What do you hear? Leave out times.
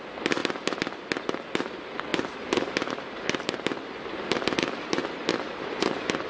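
Fireworks display.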